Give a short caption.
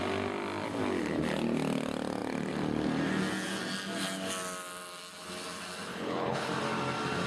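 Classic racing motorcycles passing at speed one after another, several engines overlapping, each engine note rising and falling in pitch as a bike approaches and goes by.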